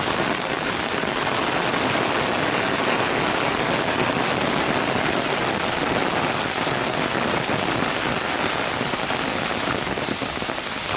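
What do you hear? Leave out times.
Heavy downpour: a steady, dense hiss of rain hitting the paved path and the trees, with crackling drops on an umbrella overhead.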